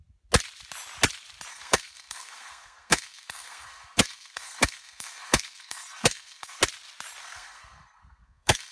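5.56 AR-style rifle firing through a Yankee Hill Machine Phantom M2 .30-calibre suppressor: about ten shots in a steady string, roughly one every half second to second, with a pause of nearly two seconds before the last one. Between shots come fainter tings from steel targets being hit.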